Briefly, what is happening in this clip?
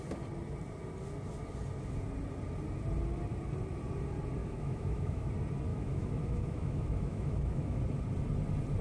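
Car driving: a steady low rumble of engine and road noise.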